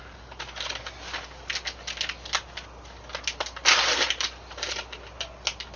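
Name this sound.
plastic bag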